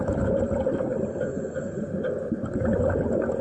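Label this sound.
scuba regulator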